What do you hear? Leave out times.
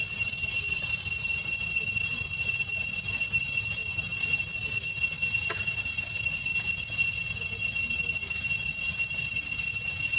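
A steady high-pitched whine of two tones over a low rumble, unchanging throughout.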